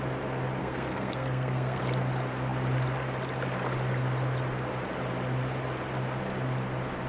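A hooked catfish splashing and thrashing at the water's surface as it is hauled out, with water streaming off it, over a steady low hum.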